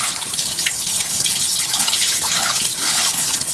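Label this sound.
water tap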